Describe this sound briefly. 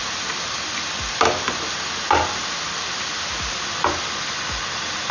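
Onions and ground suet frying in oil in a pot, a steady low sizzle, as chopped green and red peppers are tipped in from a plastic board. Several sharp knocks of the board against the pot.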